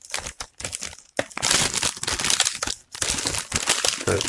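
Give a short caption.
Plastic snack wrapper crinkling and crackling as it is slit open with a knife and a plastic tray of chocolate-coated mini rolls is pulled out of it, in a dense, irregular run of crackles.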